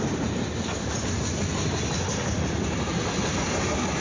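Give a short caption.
Freight train of tank cars and covered hoppers rolling past close by: a steady rumble of steel wheels on rail with a high squeal from the wheels and a running clatter over the rail joints.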